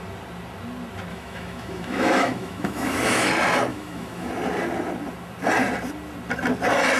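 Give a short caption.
Hand-cranked 3D-printed Scotch yoke mechanism running.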